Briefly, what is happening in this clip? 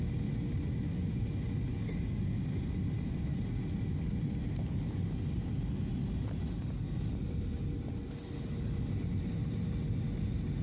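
Cabin noise of a Boeing 737-800 on final approach, heard beside its CFM56-7B turbofan.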